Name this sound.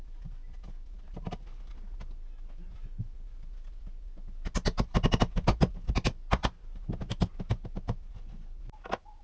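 circular saw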